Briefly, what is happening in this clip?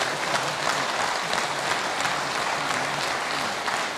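Audience applauding steadily: many hands clapping in a dense, even patter.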